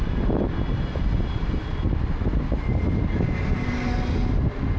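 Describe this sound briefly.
NS double-deck passenger train rolling past: a steady low rumble of wheels with repeated clatter over the rails.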